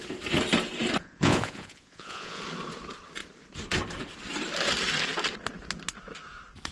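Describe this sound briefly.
Crinkling and rustling of camping gear being handled.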